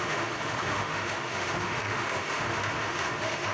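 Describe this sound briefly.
Zanussi ZWF844B3PW front-loading washing machine tumbling a wet load of towels in its drum during the wash, with an irregular run of sloshing and small knocks.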